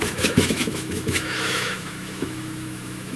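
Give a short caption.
Bristle brush scrubbing and dabbing oil paint onto a hard MDF panel.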